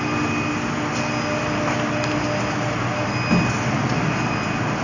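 A CNC wood lathe running with a steady machine hum, with high whine tones that switch on and off every second or so. There is a short knock about three and a half seconds in.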